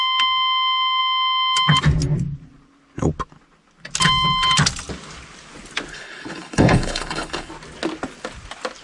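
A Chevy pickup's dashboard warning tone sounds steadily and cuts off with a heavy thud about one and a half seconds in, then comes back for a moment near the middle. Heavy thumps and clunks of the truck's door and hood follow, the loudest about three quarters of the way through, then lighter clicks and rattles.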